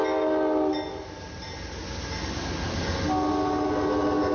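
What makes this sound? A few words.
train horn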